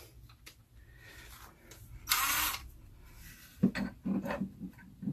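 Ryobi cordless drill driving a screw into a shelf in several short trigger bursts, beginning about four seconds in. A brief rustle a little over two seconds in comes before it.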